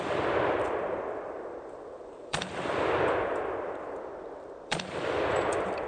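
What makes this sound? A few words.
gunshot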